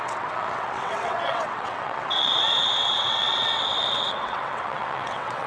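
A referee's whistle blown in one long, steady, high blast of about two seconds, a little before the middle, over the murmur and distant voices of players and spectators.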